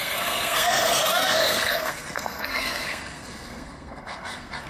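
Arrma Felony RC car with a sensored XC E5690 brushless motor driving past, its electric motor whine bending up and down in pitch. The sound swells to its loudest about a second in, then fades away.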